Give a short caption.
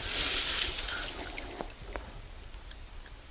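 Shallow water splashing and sloshing as a pike is handled by hand at the water's edge.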